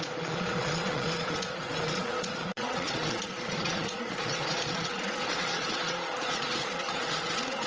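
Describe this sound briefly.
Homemade envelope-gluing machine running: a fast, continuous mechanical clatter of its rollers, chain drive and linkages, with a steady high whine underneath.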